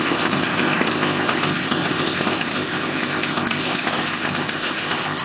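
Motor-driven sugarcane juice press running steadily, its belt-driven steel rollers crushing cane stalks as they are fed through.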